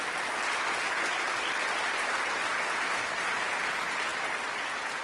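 Audience applauding steadily, a dense patter of many hands clapping.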